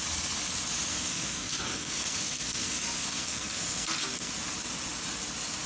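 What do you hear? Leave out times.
Chicken pieces sizzling on a hot grill grate, a steady high hiss, broken by a few sharp clicks and scrapes of metal tongs as pieces are turned.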